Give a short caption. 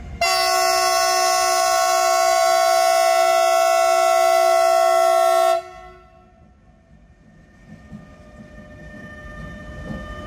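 Electric freight locomotive's horn sounding.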